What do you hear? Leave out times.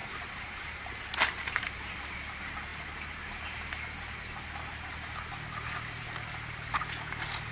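Steady high-pitched drone of insects. A few light clicks and rustles come from bamboo being handled on dry leaf litter.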